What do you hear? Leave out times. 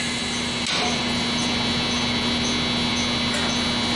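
Hammer blows on the front brake and spindle parts of a 1956 Ford F100 while the old drum brakes come off: a few scattered strikes.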